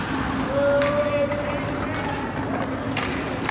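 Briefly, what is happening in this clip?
Ice hockey play heard in a rink: scattered sharp clacks and scrapes of sticks, puck and skates on the ice, with voices calling out and a steady low hum behind.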